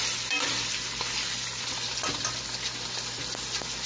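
Goat-meat pieces frying with browned onions in hot oil in a non-stick pan, sizzling steadily while a steel spoon stirs them, at the bhuna stage where the meat is browned. A few sharp clicks stand out, the loudest about half a second in and another about two seconds in.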